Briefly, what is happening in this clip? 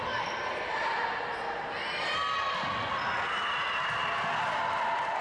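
Gym sounds of a volleyball rally: sneakers squeaking on the hardwood court, with players calling out and spectators' voices echoing in the large hall.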